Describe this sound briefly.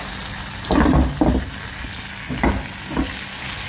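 Tomato frying in hot oil in a nonstick pan while a spoon stirs it, with scattered sharp knocks of the spoon against the pan.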